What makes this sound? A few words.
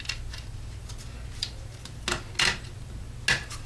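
laptop parts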